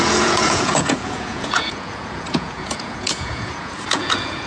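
Scattered sharp clicks and knocks, about eight in all, over a steady hiss that is louder for the first second and a half.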